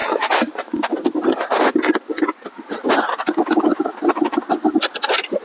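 A screwdriver scratching and clicking as it turns short Phillips screws out of a plastic glove box, with plastic trim being handled. A quick run of small ticks comes in the middle.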